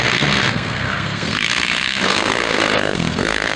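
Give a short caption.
Motocross dirt bike engines revving hard and backing off over and over as the riders go through corners and over jumps, with the pitch rising and falling.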